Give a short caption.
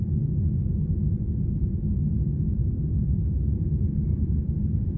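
Boeing 787 airliner at takeoff thrust, heard from inside the passenger cabin: a steady, loud low rumble of the jet engines and airflow during the takeoff run and initial climb.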